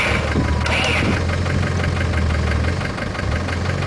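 VW Transporter Syncro's 2.5 TDi five-cylinder diesel engine running steadily at low revs, dropping back a little about three seconds in. Two brief, higher-pitched sounds come over it, one at the start and one about a second in.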